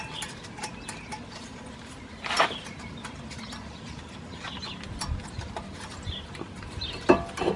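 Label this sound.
brake clips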